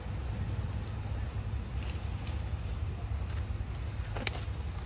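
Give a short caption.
Steady high-pitched insect drone over a constant low rumble.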